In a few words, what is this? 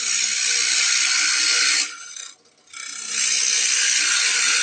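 wood lathe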